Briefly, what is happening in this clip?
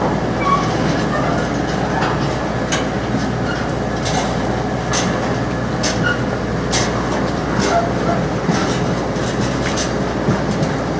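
Container freight train's flat wagons rolling past, mostly empty. A steady rumble runs throughout, with scattered clicks and knocks from the wheels and wagons.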